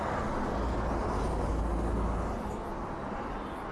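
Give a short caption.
City street traffic.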